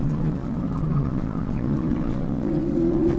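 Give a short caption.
Honda Integra DC's engine heard from inside the cabin under hard driving, its pitch climbing and dropping over and over as the revs rise and fall through the gears and corners, over a steady rush of tyre and road noise.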